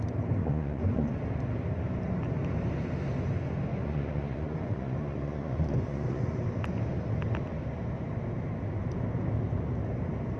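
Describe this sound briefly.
Steady road and engine noise of a moving taxi heard from inside the cabin: a continuous low rumble of tyres and engine, with a few brief faint ticks.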